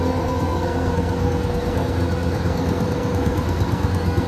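Kubota DC-105X combine harvester's diesel engine running steadily under load while harvesting lodged rice, with a steady whine over the engine drone.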